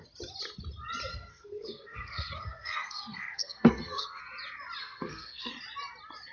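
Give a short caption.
Small birds chirping and twittering in many short calls throughout.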